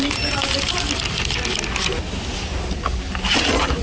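Paper pages of a spiral notebook being flipped, a run of quick papery flicks in the first two seconds, then a louder rustle of paper near the end, over a steady low store hum.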